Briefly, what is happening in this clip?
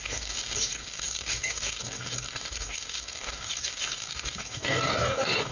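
Chicken deep-frying in hot oil in an aluminium pot, sizzling and crackling steadily.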